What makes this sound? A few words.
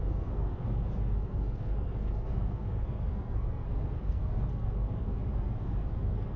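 truck engine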